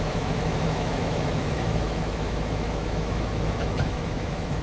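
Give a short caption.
Scania N94UD double-decker bus's diesel engine running, heard from inside the passenger saloon as a steady, loud drone with road and cabin noise.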